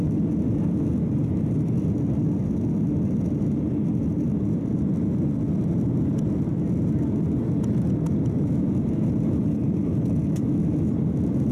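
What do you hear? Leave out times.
Steady cabin drone of a Boeing 737-800 in the climb after takeoff: its CFM56-7B turbofan engines and the rush of air over the fuselage, heard from inside the cabin as an even low noise.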